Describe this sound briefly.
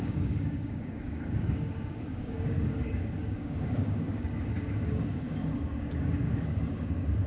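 Norfolk Southern double-stack intermodal freight train rolling past: a steady, loud rumble of container cars on the rails, with occasional short clicks from the wheels.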